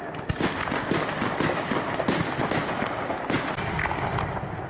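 Aerial fireworks display: a rapid, dense run of bangs and crackling bursts, overlapping one another.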